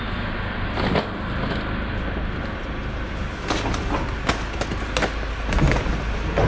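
Loaded metal-framed utility cart rolling over a tiled floor: a steady rumble from its wheels with scattered sharp clicks and knocks.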